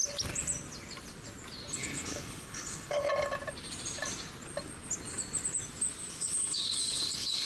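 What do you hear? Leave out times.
Birds chirping over steady outdoor background noise.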